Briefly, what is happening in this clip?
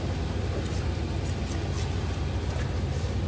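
Steady low mechanical hum, like an engine idling.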